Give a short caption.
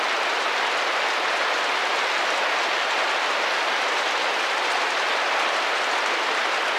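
Steady rain falling, an even hiss with no single drops or strokes standing out.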